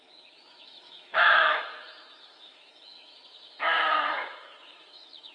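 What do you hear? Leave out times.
Male roe deer (Capreolus capreolus) barking.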